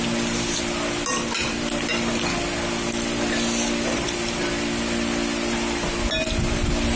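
Eating rice by hand from a ceramic plate: fingers scrape and pick at the food, with a few short clicks against the plate, over a steady background hum and hiss.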